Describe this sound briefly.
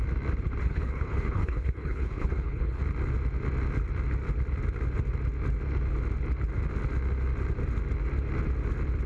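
ATV engine running steadily as the quad rides along a muddy dirt trail, heard up close from its front rack.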